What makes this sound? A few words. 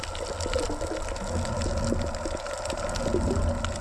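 underwater water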